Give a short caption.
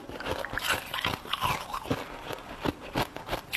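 Hollow, thin-walled ice cubes being bitten and chewed, a dense, irregular crunching and cracking of ice between the teeth that keeps on throughout.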